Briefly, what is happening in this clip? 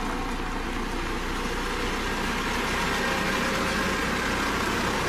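Dynapac CC522 tandem road roller's diesel engine running steadily.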